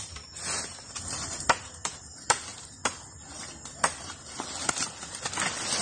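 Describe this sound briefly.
A blade chopping at a wooden pole and cut branches.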